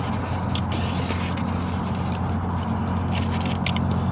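Steady low hum of an idling car heard inside its cabin, with a few faint clicks and scrapes as food is picked from a plastic takeout container and eaten.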